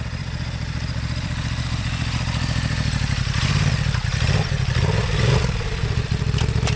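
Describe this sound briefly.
Motorcycle engine being ridden off-road through mud.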